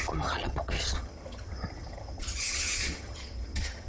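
A person's low voice for about the first second, then a brief soft hiss a little after halfway.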